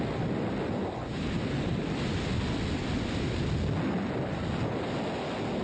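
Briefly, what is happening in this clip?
Loud, steady rush of wind buffeting the camera microphone during skydiving freefall.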